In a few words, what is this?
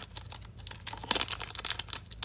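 plastic packaging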